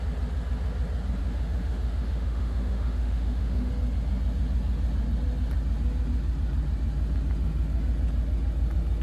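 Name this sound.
truck engine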